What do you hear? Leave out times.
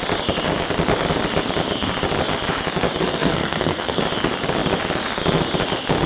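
Beehive rocket tower firing: hundreds of bottle rockets launching and bursting in a dense, unbroken crackle and hiss.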